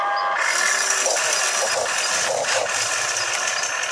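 Radio-controlled hydraulic excavator's electric motor and pump whining steadily in several tones as the boom lifts a loaded bucket and swings it over the dump truck.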